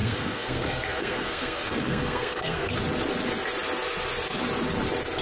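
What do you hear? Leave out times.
Rice-flour gavvalu deep-frying in hot oil with a steady sizzle, while a perforated metal skimmer stirs and lifts them, clinking sharply against the steel pan now and then.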